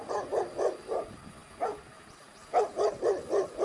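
Dog barking in quick runs: a string of about five barks, a single bark near the middle, then another run of about six.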